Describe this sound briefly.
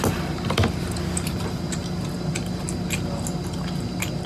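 Computer keyboard typing: sparse, irregular key clicks.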